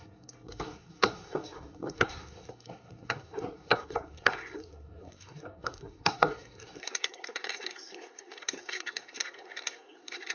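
A string of irregular sharp clicks and knocks, followed by a quicker run of lighter clicks and clinks after a change in the sound about two-thirds of the way in.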